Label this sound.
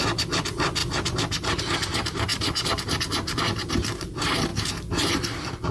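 scratchcard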